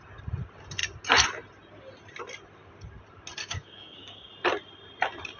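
A few scattered soft clicks and knocks of a phone being handled close to its microphone, the loudest about a second in.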